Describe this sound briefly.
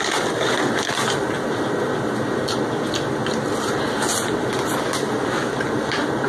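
Crunching of a Chester's Fries snack being bitten and chewed.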